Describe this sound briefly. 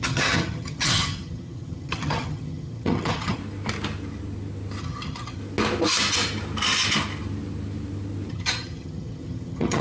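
Titanium alcohol burner and folding titanium stove frame clinking and knocking against each other and the metal tabletop as they are handled and fitted together.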